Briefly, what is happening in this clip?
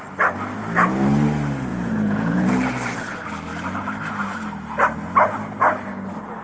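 BMW E46 323i's 2.5-litre inline-six revving up and down again and again as the car spins circles on snow with its differential fully locked. A dog barks sharply many times over the engine, the barks being the loudest sounds.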